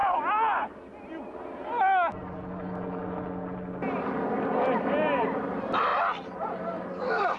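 People yelling and crying out in high, wavering voices, with no clear words.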